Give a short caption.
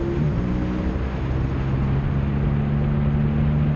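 Motorcycle engine heard from onboard at speed with wind rushing over the microphone.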